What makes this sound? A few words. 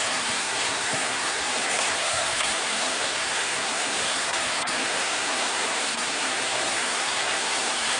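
room noise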